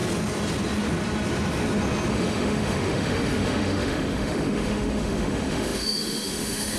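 Freight train cars rolling past close by, covered hoppers and then centerbeam flatcars, with a steady rumble and rattle of wheels on rail. A high squeal from the wheels sounds for about a second near the end.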